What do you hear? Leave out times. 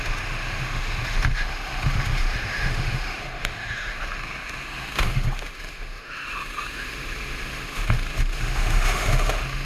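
Go-kart's small engine running under load during a race, heard from the kart with wind noise on the microphone, its sound dipping and picking up through the corners.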